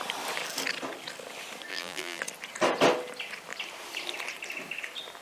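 A cat chewing food close up, with a run of small wet clicks and crackles, while birds chirp in the background. About two and a half seconds in there is one short, louder sound.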